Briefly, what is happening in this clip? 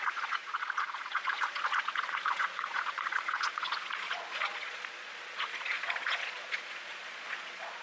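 Coyote lapping water from a bowl.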